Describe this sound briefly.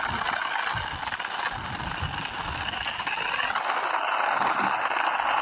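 Toy remote-control car driving on rough concrete: its small electric motor and gears whir steadily as the plastic wheels roll over the grit, with low rumbles now and then.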